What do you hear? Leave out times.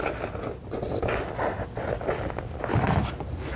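Scissors snipping through a sheet of plastic report cover to cut out an eye hole, with the crackle of the sheet being handled. The snips come irregularly.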